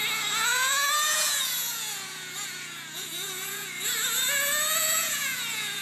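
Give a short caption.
Small nitro engine of a 1/10-scale RC sprint car running at high revs as it laps an oval.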